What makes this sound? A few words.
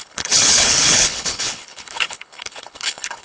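power drill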